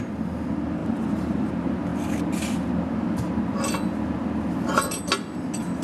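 A few light metallic clinks and rattles as the cast-iron end bell of an antique electric motor is handled and tipped, with a dropped set screw loose inside it. A steady low hum runs underneath.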